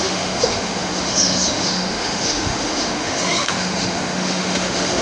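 Small birds chirping, many short high calls in quick succession, over a steady low hum.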